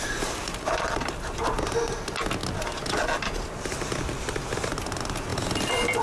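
Scattered light clicks and taps of hands working on fittings at a truck's dashboard, with one sharper click about two and a half seconds in.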